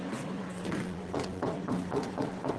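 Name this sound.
door knock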